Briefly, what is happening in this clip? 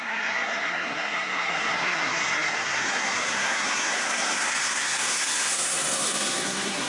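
Boeing 777-200 jet airliner on final approach passing low overhead.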